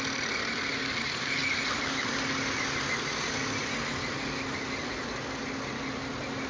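Two electric model trains running on track, a Bemo HOm Rhaetian Railway Re 4/4 II and a Trix HO DB Class 185: a steady hum of small motors and wheels on the rails. It grows a little louder about a second in as the trains pass close.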